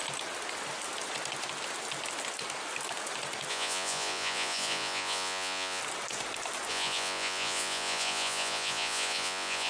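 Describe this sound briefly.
Steady rain.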